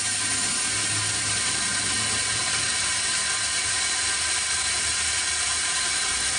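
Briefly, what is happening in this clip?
Compac A5816-C air-hydraulic jack working on compressed air.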